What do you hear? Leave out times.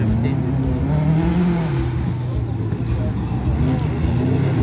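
Off-road racing buggy engines revving hard and dropping back, over and over, as the buggies accelerate out of corners and brake into them on a dirt track.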